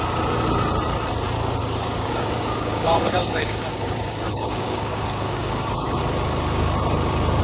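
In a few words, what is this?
vehicle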